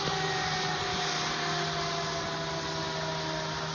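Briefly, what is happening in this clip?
Fire engine siren wailing: its tone winds slowly down.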